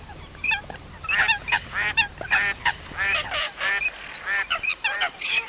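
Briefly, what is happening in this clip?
A flock of common coots with teal and pintail ducks calling, with many short calls overlapping in a continuous chorus.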